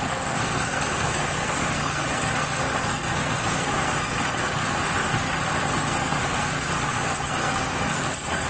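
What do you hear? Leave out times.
Organic-waste chopper with twelve blades, driven by its stationary engine, running steadily as compost material is shovelled in.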